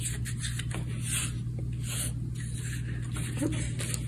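Oil pastel drawing on construction paper: faint, irregular scratchy strokes as an outline is traced, over a steady low hum.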